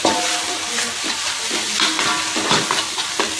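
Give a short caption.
Wooden spatula stirring and scraping a pounded dried-chilli paste as it fries in a metal wok, over a steady sizzle. About nine irregular knocks of the spatula against the pan set the wok ringing briefly.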